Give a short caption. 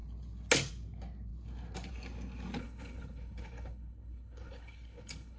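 Toy cars clacking.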